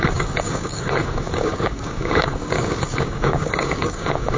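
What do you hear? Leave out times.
Spinning reel being cranked to retrieve a lure, giving irregular soft clicks and ticks from the turning reel and the hands on the rod.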